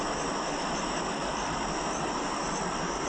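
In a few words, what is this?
insects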